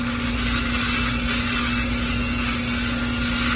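Bell + Howell Tac Shaver, a small battery electric shaver, running over dry stubble on the cheek: a steady rasping buzz.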